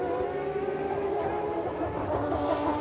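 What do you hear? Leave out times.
Two McLaren-Honda MP4/5 Formula One cars, their 3.5-litre Honda V10 engines running at high revs, the pitch climbing slowly and steadily as they accelerate.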